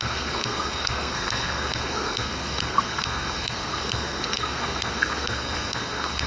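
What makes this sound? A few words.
clicking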